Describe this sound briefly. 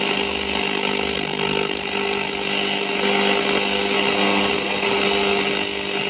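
Shortwave band of a National Panasonic RX-1650T radio cassette player giving static hiss over a steady buzzing hum while it is tuned in search of stations, the signals coming in weak.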